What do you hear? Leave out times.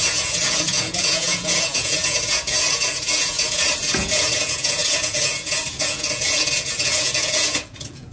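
Metalwork on a ship propeller.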